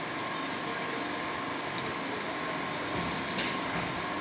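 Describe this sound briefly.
Clay brick extrusion and cutting machinery with a chain conveyor running steadily.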